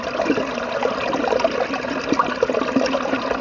Lithuania, Utena, stream under ice
small river stram running under ice